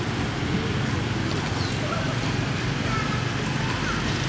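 Steady outdoor background noise with a low rumble, and a few faint short high chirps in the middle.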